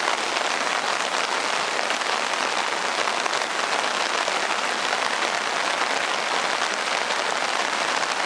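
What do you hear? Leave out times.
Heavy rain falling steadily, an even dense hiss with no breaks.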